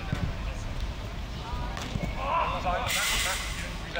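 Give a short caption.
Football kicked on an artificial turf pitch, heard faintly from across the pitch.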